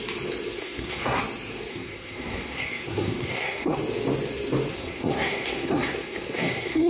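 Water running from a bathroom tap into the basin while hands are washed under it, with a few short sharp splashes and rubs of wet, soapy hands. Near the end a child's voice comes in.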